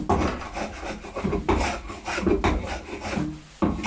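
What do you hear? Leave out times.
Spokeshave shaving the corners of a wooden mallet handle: repeated short scraping strokes as the blade takes curls off the wood.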